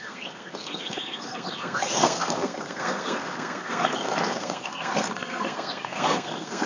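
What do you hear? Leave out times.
Traxxas Rustler RC truck driving and jumping on dirt: its motor whines up and down with the throttle over the crunch and patter of its tyres on sand, louder each time it passes close.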